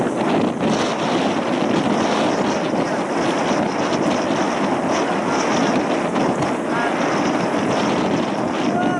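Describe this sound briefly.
Strong wind blowing across the microphone, a steady rushing noise.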